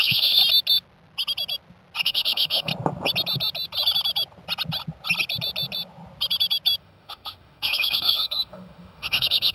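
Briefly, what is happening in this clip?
Japanese tit nestlings calling inside the nest box.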